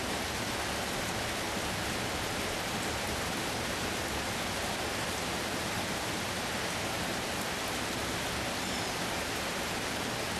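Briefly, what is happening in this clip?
Steady rain falling on tropical garden foliage, lawn and a puddled path, an even, unbroken hiss throughout.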